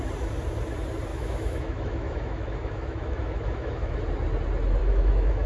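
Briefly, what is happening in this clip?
V/Line N class diesel-electric locomotive idling at the platform, a steady low engine rumble with a faint hum.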